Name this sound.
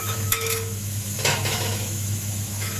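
ladle and pot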